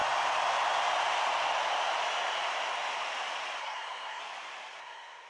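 A loud, steady rushing noise, like static, with its weight in the middle pitches. It fades out gradually over the last few seconds.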